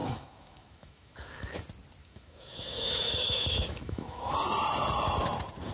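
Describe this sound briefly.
Heavy breathing close to the microphone from a person eating a cheeseburger.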